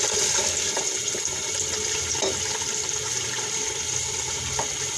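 Hot oil with fried garlic, ginger and green-chilli paste sizzling steadily in an aluminium pot as pureed tomatoes are poured in, with a sharp knock about two and a half seconds in.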